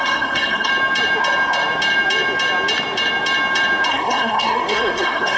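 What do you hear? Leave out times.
Railway level-crossing warning bell ringing in rapid, even strokes: the crossing is closed with its barriers down for an approaching train.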